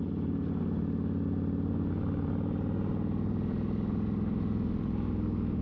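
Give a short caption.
Cruiser motorcycle engine running steadily under way, heard from the rider's seat, with small rises and falls in pitch as the throttle changes.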